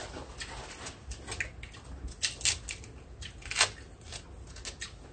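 Small knife scraping and peeling the skin off a fresh deodeok root (Codonopsis lanceolata) in a series of short, faint, irregular rasping strokes.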